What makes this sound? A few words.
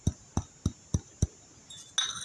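cup and saucer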